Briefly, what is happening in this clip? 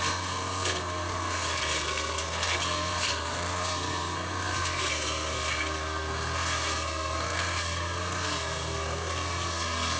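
Two-stroke engine of an Ogawa backpack brush cutter running at high revs while cutting thick brush. Its pitch dips and recovers again and again as the blade takes load, with frequent sharp ticks and clatter from the blade hitting stems.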